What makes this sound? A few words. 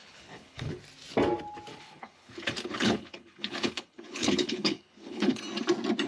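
power tools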